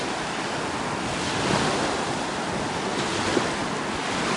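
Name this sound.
ocean waves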